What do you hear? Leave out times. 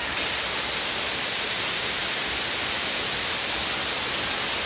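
Waterfall.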